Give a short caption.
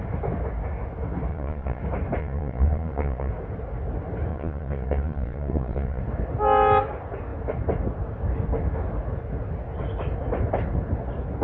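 Passenger train running along the track, heard from an open coach doorway: a steady rumble with the wheels clacking over the rail joints.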